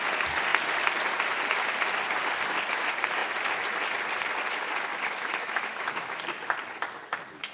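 Audience applauding steadily, thinning to a few separate claps near the end, then cutting off.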